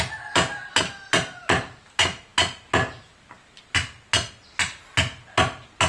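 Steady, regular knocking, about two or three blows a second with a short pause near the middle: a wedge being hammered into a handle joint to lock the handle so it won't pull out.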